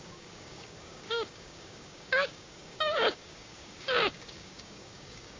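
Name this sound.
monkey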